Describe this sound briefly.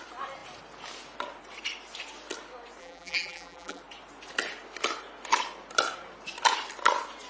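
Pickleball rally.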